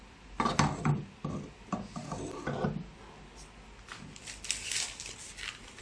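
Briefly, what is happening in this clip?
Metal laser handpiece being lowered into a clear acrylic holder.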